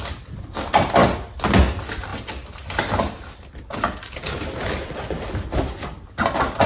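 Rustling and light clicking knocks of small items being handled and packed into a waterproof backpack. The clicks are irregular, with the loudest knock about two seconds in.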